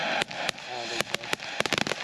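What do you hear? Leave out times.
Miracle animal-themed firework fountain spraying with a steady hiss.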